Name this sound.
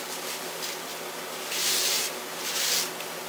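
kitchen handling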